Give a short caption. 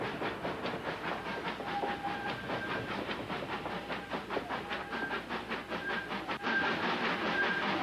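Steam locomotive working upgrade: a fast, even beat of exhaust and running noise, with short high squealing tones coming and going.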